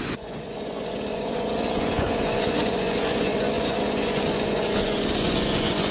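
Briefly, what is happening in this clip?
Two-stroke chainsaw cutting firewood, its engine pitch rising and sagging again and again as the chain bites into the wood.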